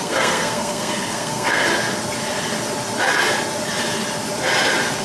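A person breathing hard, out of breath after an intense workout: four heavy breaths about a second and a half apart.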